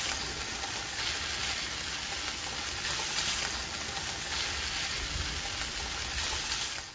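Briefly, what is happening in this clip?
Fireworks.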